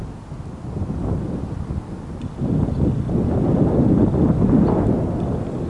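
Wind buffeting the camera microphone: a low, uneven rumble that grows louder about two and a half seconds in.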